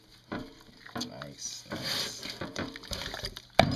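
Wet squelching of hands working marinade into a raw pork shoulder, with a sharp knock near the end.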